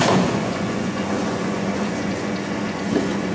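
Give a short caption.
Hot melt glue box sealing machine running, its conveyor motor giving a steady hum.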